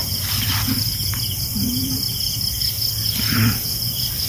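Night insect chorus of crickets trilling steadily, a fast even pulsing that carries on without a break.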